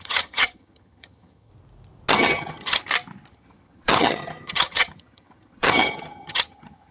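TriStar Cobra III Marine 12-gauge pump-action shotgun firing three shots about two seconds apart. The pump action clacks twice after each shot as the forend is racked back and its spring returns it forward, with one more racking about half a second in.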